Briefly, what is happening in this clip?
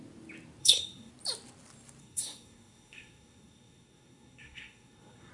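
Baby monkey calling.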